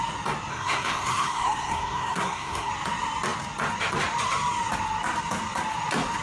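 Electric slot-car motors whining steadily, at a slightly wavering pitch, with irregular sharp clicks and knocks over it.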